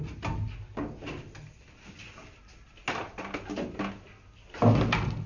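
Bamboo scaffolding poles knocking and clattering as they are worked loose from under a concrete slab. A louder crash comes about five seconds in.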